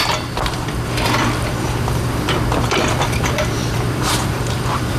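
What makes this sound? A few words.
hammer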